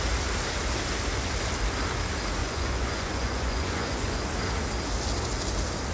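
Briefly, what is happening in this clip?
Steady outdoor field ambience: an even hiss over a low rumble, with faint insect chirring.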